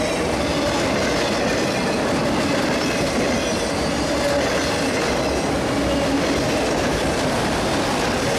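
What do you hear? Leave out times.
Freight train autorack and covered hopper cars rolling steadily past close by: steel wheels clattering over the rail joints under a constant rumble, with a faint wavering wheel squeal on top.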